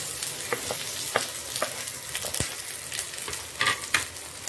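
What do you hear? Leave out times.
Sliced onions sizzling steadily in hot oil in a kadhai, with scattered clicks and scrapes as a perforated metal slotted spoon stirs them against the pan.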